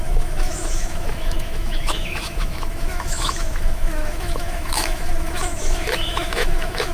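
Insects buzzing steadily in the forest, with short high chirps recurring about once a second, scattered sharp clicks and the smacking of a man eating roasted pork skin, and a low rumble underneath.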